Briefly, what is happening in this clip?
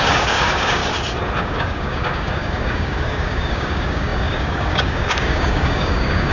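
Steam-engine-driven portable sawmill running.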